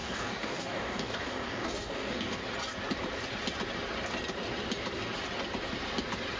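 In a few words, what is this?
steam locomotive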